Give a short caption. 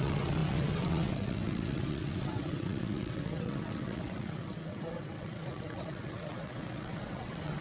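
Low rumble of passing motor vehicles, swelling and fading a few times, with indistinct voices in the background.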